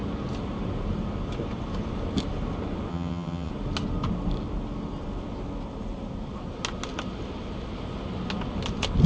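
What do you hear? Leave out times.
Car driving on wet streets, heard from inside: a steady low rumble of engine and tyres with scattered sharp ticks.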